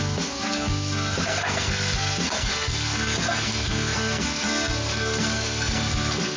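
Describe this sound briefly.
Diced onions sizzling in hot oil in a black kadai, stirred and scraped around the pan with a metal spatula, the scrapes clicking over a steady frying hiss.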